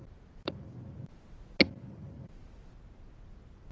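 Two faint, short clicks about a second apart over quiet room tone.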